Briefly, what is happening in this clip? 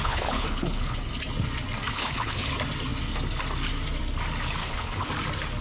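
Steady low rumble on a small offshore fishing boat, with water trickling and scattered clicks and knocks of fishing tackle.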